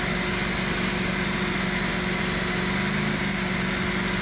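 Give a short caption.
Quad (ATV) engine running while being ridden off-road, its engine speed rising and falling a little over a steady noise of the ride.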